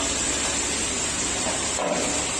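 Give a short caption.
Steady sizzle of green chillies and onions frying in oil in a non-stick pan as leafy greens are scraped in off a plate with a wooden spoon. Four sharp knocks of the wooden spoon against the plate and pan.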